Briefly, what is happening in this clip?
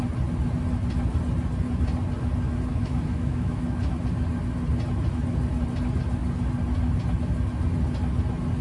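Access Plate vibration platform running with a person standing on it: a steady motor hum at one constant pitch, with a few faint ticks.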